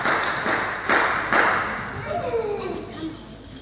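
Spectators clapping and cheering after a point in a table tennis match, the applause fading out after about two seconds, followed by a single voice calling out with a falling pitch.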